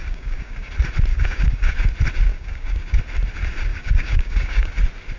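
Camera jostled and rubbing against an animal's fur: irregular low thumps and bumps over a steady rustling hiss.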